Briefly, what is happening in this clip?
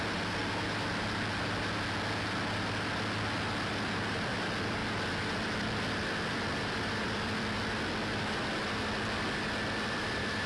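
Sanger boat's inboard engine running loud and steady under way, with a rush of wind and water and a steady high whine over it.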